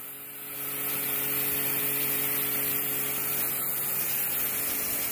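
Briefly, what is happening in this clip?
Pressure washer jet blasting fouling and old paint off a steel boat hull: a steady hiss of spray over a steady motor hum.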